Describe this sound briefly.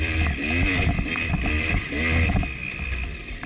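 Two-stroke KTM 300 enduro dirt bike engine revving up and down while riding a rough trail, with frequent knocks and clatter from the bike over bumps.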